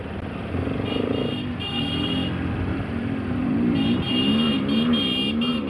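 Modified Bajaj Pulsar RS200's single-cylinder engine running while riding, its note rising and falling with the throttle. A high thin tone sounds over it twice.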